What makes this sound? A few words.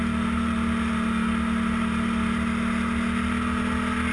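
ATV engine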